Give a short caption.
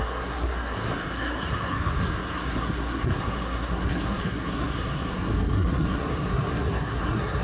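Car driving along a road: steady engine and tyre rumble heard from inside the car.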